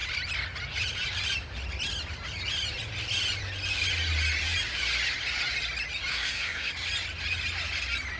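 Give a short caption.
A flock of wild green parrots calling together in a dense, continuous chorus of loud, squeaky, squawky screeches, with a low rumble underneath.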